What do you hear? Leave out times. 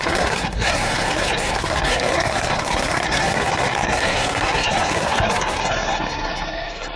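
Car audio subwoofers, a pair of AQ HDC3 15-inch woofers on an AQ 3500D amplifier, playing loud deep bass notes that change in a steady rhythm, heard from outside the vehicle with a harsh buzz over the bass.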